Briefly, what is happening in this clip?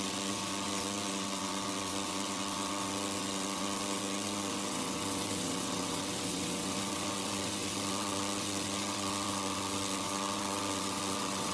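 Four-insert R-type milling cutter at 1,500 rpm on a Hwacheon HiREX-4000 machining center, semi-rough cutting a helical ball-screw groove in SM45C carbon steel. It makes a steady, even whine of several pitched tones over a hiss.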